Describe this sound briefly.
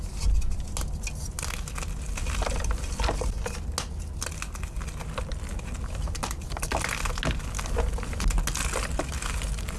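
Dyed gym chalk blocks being crushed and crumbled by hand: irregular crunches and crackles, with a steady low rumble underneath.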